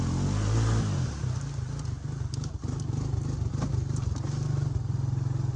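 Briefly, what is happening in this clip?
ATV engine running under way.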